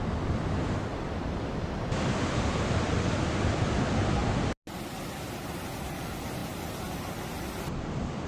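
Waterfall and mountain-river rapids rushing: a steady, even wash of falling and tumbling water. It cuts out for a split second about halfway through, then carries on.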